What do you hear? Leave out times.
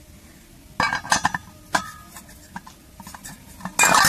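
A stainless steel bowl clinking and scraping as it is handled with metal tools and a selfie stick is fitted through it.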